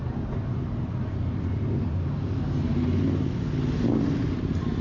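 A motor vehicle engine running with a steady low rumble, in city street traffic.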